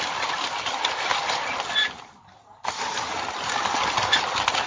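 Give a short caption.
G-scale model steam train running on its track: a steady mechanical whirr and rattle of the motor and wheels on the rails.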